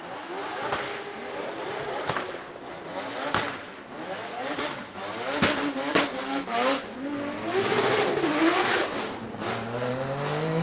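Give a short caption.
Drift cars, among them a 2JZ-swapped BMW M3 E92, revving hard through slides, their engine notes rising and falling again and again, with tyres squealing.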